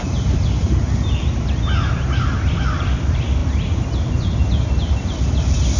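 Birds calling over and over in the background, short chirps with a cluster of lower calls about one and a half seconds in, over a steady low rumble of wind on the microphone. Near the end a hiss begins to build as the vinegar starts to fizz.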